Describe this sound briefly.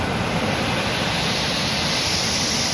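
Waterfall rushing close by, a steady, even rush of falling water.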